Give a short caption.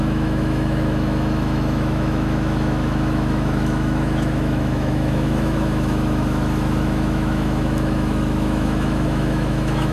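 John Deere LX188 lawn tractor running steadily under its 17 hp Kawasaki engine, with a steady whine from its Tuff Torq hydrostatic transmission, the sign of air still caught in the transmission after the oil change.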